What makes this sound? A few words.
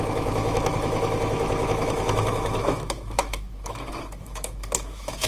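sewing machine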